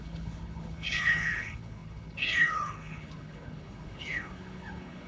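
Domestic cats meowing: three meows, the first two long and loud, the second the loudest and falling in pitch, the third shorter and fainter.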